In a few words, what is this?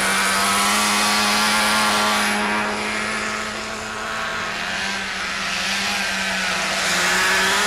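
RC car engine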